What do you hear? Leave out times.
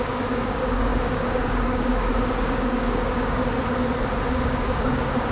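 Honey bee swarm buzzing around a bait hive as the colony settles in: a steady, dense hum of many bees at one even pitch.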